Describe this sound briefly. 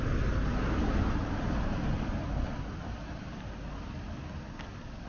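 Outdoor street ambience.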